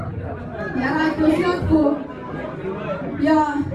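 A woman singing into a microphone, with long held notes and gliding pitch, over a low murmur of audience chatter.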